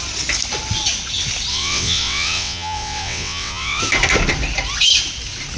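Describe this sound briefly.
Birds chirping with many short, arched whistled calls throughout.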